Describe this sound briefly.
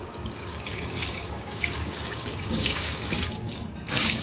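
Kitchen tap water running into a sink.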